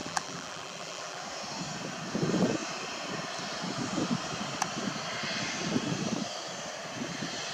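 Boeing 737-800's CFM56-7B turbofan engines running at low taxi thrust, heard from afar as a steady jet hiss over an uneven, swelling low rumble.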